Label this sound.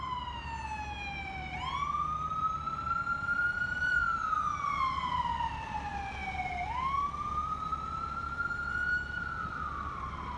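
siren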